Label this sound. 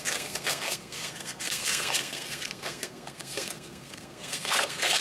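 paper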